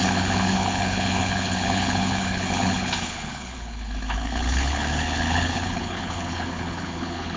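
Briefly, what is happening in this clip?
CAT D6R XL bulldozer's diesel engine running steadily with a low hum.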